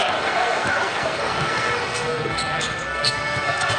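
Basketball arena game sound: a steady crowd hum, with a few short, sharp sounds of play on the hardwood court in the second half.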